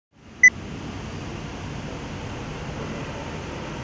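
A single short, high countdown-leader beep about half a second in, then a steady outdoor background hiss and low rumble that fades in and holds.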